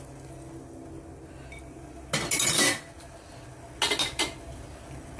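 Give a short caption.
A plastic spoon and other utensils knocking against a stainless steel cooking pot. A few light clicks.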